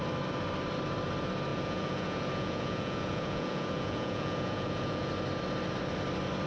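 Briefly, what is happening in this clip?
John Deere 8RX four-track tractor running steadily under way.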